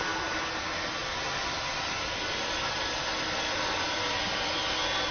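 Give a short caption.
A steady, even hiss of noise with no distinct knocks or strikes.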